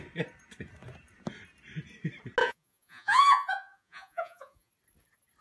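A person laughing in short low bursts. About two seconds in there is a sharp click, then a loud short high call whose pitch rises and falls, followed by two fainter calls.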